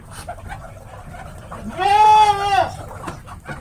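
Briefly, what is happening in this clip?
Soft scattered clicks and rustles from muscovy ducks moving and pecking in their pen.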